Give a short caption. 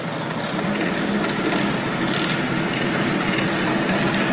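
Model passenger train running on the layout's track.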